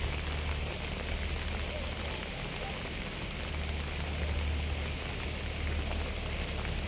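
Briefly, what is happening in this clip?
Steady rain falling, an even hiss of drops with faint scattered patter, over a low steady rumble.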